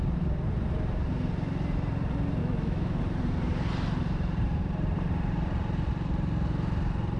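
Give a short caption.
Steady rumble of a moving road vehicle: engine and road noise with heavy wind buffeting on the microphone.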